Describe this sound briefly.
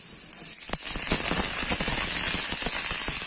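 Oil sizzling softly in a frying pan with chopped garlic, ginger and green chilli.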